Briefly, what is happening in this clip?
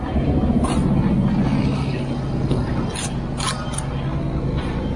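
Bricklaying close up: a steel trowel scraping mortar and bricks being knocked into place, with sharp taps and knocks scattered through. Under it runs a steady low engine hum.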